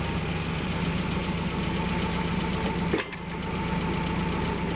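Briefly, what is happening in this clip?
1972 Hyster H50F forklift's propane-fuelled engine running steadily, its note shifting in pitch a few times.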